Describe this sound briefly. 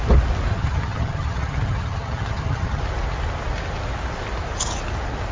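Steady heavy rain.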